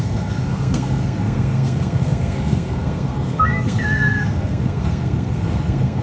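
Steady low hum of store background noise, with one short whistle-like note about three and a half seconds in that rises and then holds briefly.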